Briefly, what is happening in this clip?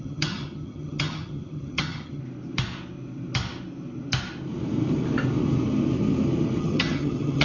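Hand hammer striking a steel drift driven through the hot eye of a forged axe head resting on a swage block, stretching the eye open. The blows are sharp and metallic.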